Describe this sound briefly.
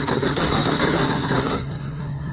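Kubota BX2360 compact tractor's three-cylinder diesel running at a steady speed while pulling a PTO-driven rear rotary tiller through grass sod, fading slowly as it moves away.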